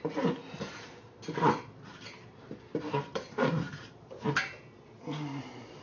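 A spoon scraping and clinking against a stainless steel pot as a thick, dark roux is stirred, in irregular strokes.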